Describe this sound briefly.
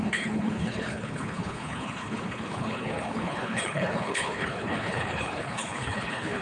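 Busy street-stall ambience.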